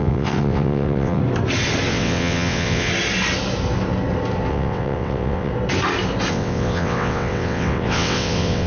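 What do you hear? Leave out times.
Flush of a Metro-North M7 railcar toilet: a sharp click.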